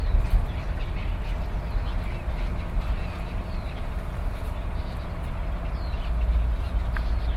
羅東林業文化園區, 羅東鎮信義里 - walking in the Park
Air conditioning noise, Trains traveling through, Beside railroad tracks